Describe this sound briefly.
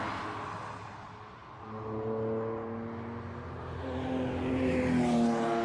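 Cars passing one after another at speed, each a swell of engine and tyre noise that rises and falls, about four pass-bys in all.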